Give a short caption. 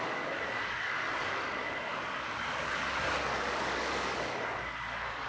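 F-15E Strike Eagle's twin jet engines idling, a steady roar with a high steady whine.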